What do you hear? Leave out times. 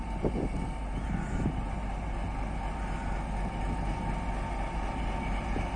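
An ST44 (Soviet M62) diesel locomotive's two-stroke V12 engine working under load as it hauls a loaded freight train past, a deep pulsing rumble.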